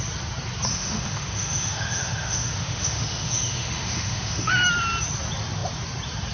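Outdoor ambience: short high chirps repeating about twice a second, a couple of brief whistled calls about four and a half seconds in and a short squeak near the end, over a steady low rumble.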